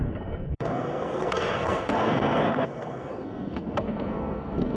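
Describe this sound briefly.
Skateboard wheels rolling on concrete, broken by several sharp clacks of the board popping, hitting and landing.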